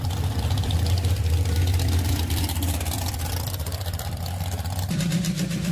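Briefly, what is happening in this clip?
A sand drag rail's engine running hard at the line and launching down the sand track.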